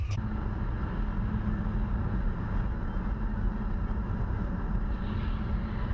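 Steady road and engine noise of a car driving at highway speed, heard from inside the cabin, with a low steady hum. A short click comes just under half a second in, where the sound changes.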